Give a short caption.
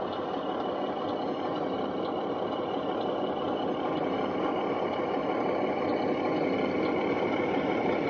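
1/14 scale radio-controlled Mercedes 2638 log truck model driving.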